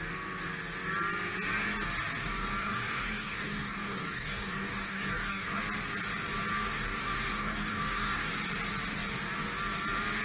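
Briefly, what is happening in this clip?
Ski-Doo MXZ 600 X-RS snowmobile engine running under way, its pitch wavering up and down.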